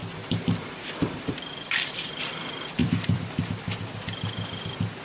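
Foam ink dauber tapped rapidly on paper through a thin stencil, a fast run of soft dull taps that pauses briefly and starts again. Near the end the stencil is peeled off the paper with a short rustle.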